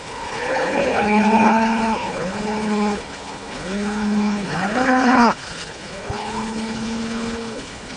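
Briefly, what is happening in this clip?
Beef cattle, red and black Angus cows with calves, mooing again and again, several long calls overlapping and sliding up and down in pitch.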